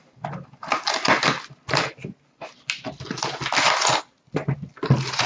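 Foil-wrapped trading card packs and the cardboard hobby box rustling and crinkling as the packs are handled and pulled out, in several irregular bursts.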